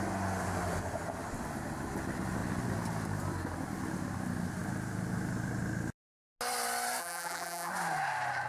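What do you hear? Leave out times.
Turbocharged CA18DET four-cylinder engine of a Nissan Laurel drift car revving hard.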